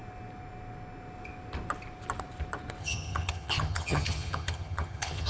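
Table tennis rally: after a short pause, a quick run of sharp clicks as the celluloid ball is struck by the paddles and bounces on the table, about one and a half seconds in and lasting to near the end.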